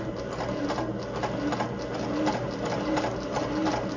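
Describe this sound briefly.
Singer 401A slant-needle sewing machine sewing a close zigzag stitch.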